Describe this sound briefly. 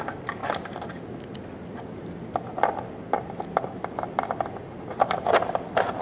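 Small plastic wrestling figures tapping and knocking against a toy wrestling ring's mat and ropes as they are moved by hand. The clicks and taps come in irregular clusters.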